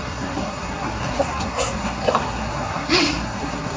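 Steady low rumble and hiss of a running vehicle, heard from inside the car's cabin.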